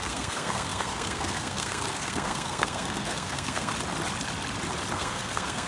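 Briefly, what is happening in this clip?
Water gushing from a pipe outlet and splashing steadily into a trout raceway, the flow that flushes young trout down from the hatchery.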